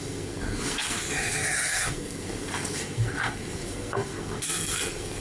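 A knife cutting through a glazed sponge cake with short rasping strokes, the loudest about one and a half seconds in. Then a few light knocks, and one more rasp near the end.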